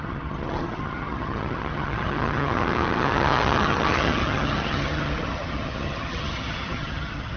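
A vehicle passing by: a rushing noise that swells to a peak about four seconds in and then fades, over a steady low background rumble.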